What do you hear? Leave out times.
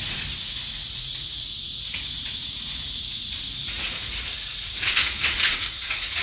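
Steady high-pitched insect chorus.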